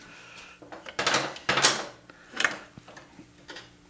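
About five short scraping and clattering sounds from hands working on a motorcycle's rear suspension, as the freshly torqued swingarm is worked by hand to check its pivot bearings for play.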